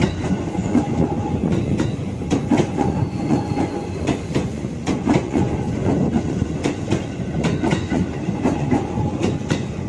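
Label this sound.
commuter train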